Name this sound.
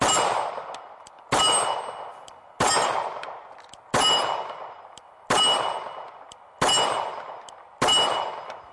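pistol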